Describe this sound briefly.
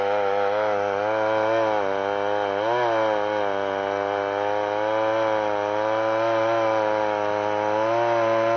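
Large two-stroke chainsaw fitted in a chainsaw mill frame, running at full throttle as it rips lengthwise through a log, its pitch sagging briefly several times as the cut loads the engine.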